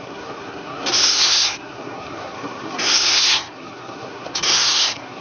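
Wooden board pressed repeatedly against a spinning belt-driven sanding drum to bevel its edge: four short sanding strokes, about one every second and a half, with the sander running more quietly between strokes.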